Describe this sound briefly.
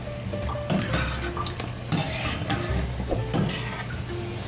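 Battered veggie balls sizzling in hot oil while a wire spider strainer scrapes and clinks against the stainless steel pan as they are scooped out.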